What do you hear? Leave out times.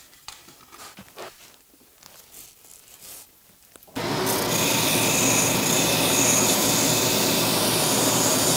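Benchtop oscillating edge belt/spindle sander running steadily as a wooden template is sanded against it, with a faint motor hum under the sanding.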